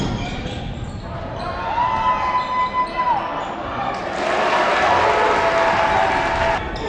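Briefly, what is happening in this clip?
Game sound of a basketball game in a gym: a basketball bouncing on the hardwood floor amid players and spectators calling out, echoing in the hall. The sound changes abruptly several times, as if from edits between plays.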